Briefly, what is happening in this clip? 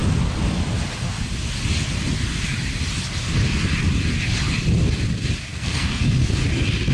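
ATR 42 turboprop airliner's engines and propellers running as it moves along the runway.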